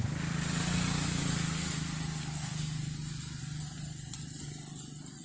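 Engine of a motor vehicle, a steady low drone that fades away over the second half.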